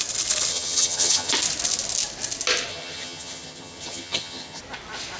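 Small objects being handled: rustling and light clicking, busiest in the first three seconds, with a few sharp clicks standing out.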